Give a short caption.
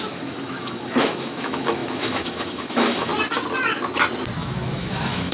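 A metal slip-on motorcycle exhaust silencer being twisted loose and pulled off its link pipe by hand.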